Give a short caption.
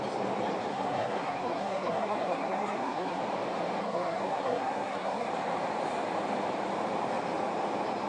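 JR Kyushu 305 series electric train heard from inside the motor car MoHa 305-105 while running.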